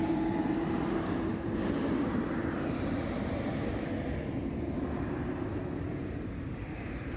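A car engine running, a steady rumble with a hum that fades out about four and a half seconds in.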